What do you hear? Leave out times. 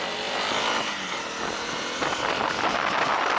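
Honda CRF250 Rally's single-cylinder engine pulling away and rising in pitch as the bike gets up to speed.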